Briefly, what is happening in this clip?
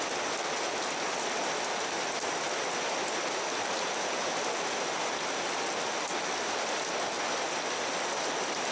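Steady rain falling on the water surface and the grassy bank, an even patter with a few faint ticks scattered through it.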